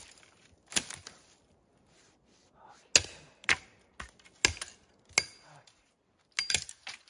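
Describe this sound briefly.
Axe chopping into a standing dead spruce.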